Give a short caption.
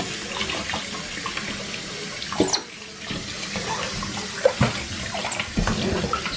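Kitchen faucet running steadily into a stainless steel sink, the stream splashing over a wet capuchin monkey being rinsed.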